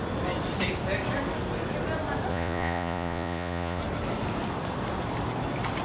Harbor Way, Santa Barbara, CA, USA - Sounds of Santa Barbara Harbor
The sound was recorded as I was walking by the restaurants and pedestrian in Santa Barbara Harbor. It includes the sound of fire truck or an ambulance car from far away, clicking sound of utensils in the restaurants, occasional talks from people inside and outside the restaurants in different languages like English, Spanish, Chinese and other. (Boris)